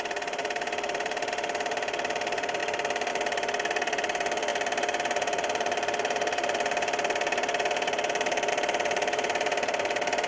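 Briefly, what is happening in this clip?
Steady mechanical whirr and hum of a running motor, continuous and even throughout.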